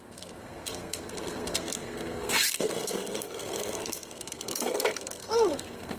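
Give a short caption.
Beyblade spinning tops launched into a plastic stadium.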